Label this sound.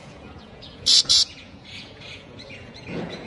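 goldfinch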